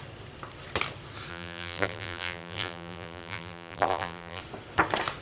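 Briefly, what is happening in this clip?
Hands rummaging through cardboard packaging: irregular rustles, taps and scrapes.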